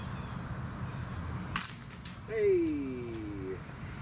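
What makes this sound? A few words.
insects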